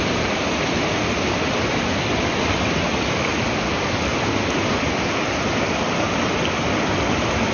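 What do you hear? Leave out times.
River whitewater rapids rushing in a steady, loud roar of water.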